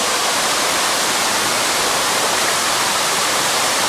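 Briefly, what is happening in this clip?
Waterfall pouring over rock ledges into a rocky creek.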